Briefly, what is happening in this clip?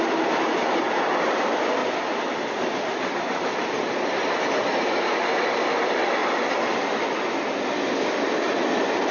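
Long freight train of flat wagons loaded with steel coils passing close by behind an electric locomotive.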